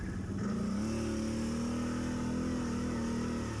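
ATV engine revving up as the quad accelerates about a second in, holding a steady pitch, then easing off near the end.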